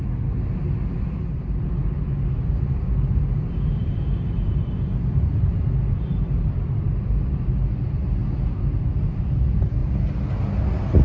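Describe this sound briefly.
Steady low rumble of a car in motion, with no marked change in speed.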